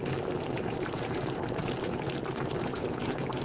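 Thick sweet and sour sauce simmering in a pan around fish slices, bubbling steadily with many small pops.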